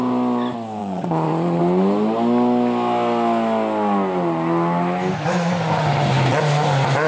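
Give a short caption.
Race car engines at full effort on a hillclimb.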